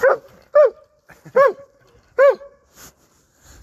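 Dog barking four times in quick, uneven succession, each a short, high bark.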